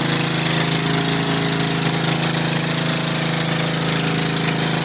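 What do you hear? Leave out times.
Gas pressure washer's Subaru engine running steadily, with the hiss of water spraying from a 15-inch surface cleaner onto concrete.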